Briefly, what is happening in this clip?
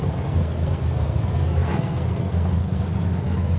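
Engines of several dirt-track race trucks running together at steady, fairly low revs as the pack rolls around the track.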